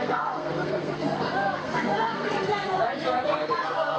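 Several people talking at once, a babble of overlapping voices with no single clear speaker, over a steady low hum.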